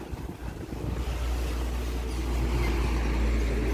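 Steady low rumble of a vehicle engine, growing louder about a second in, with wind buffeting the microphone.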